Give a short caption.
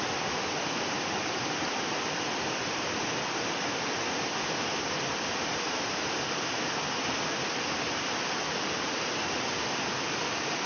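Steady rush of water from small creek cascades spilling over rocks.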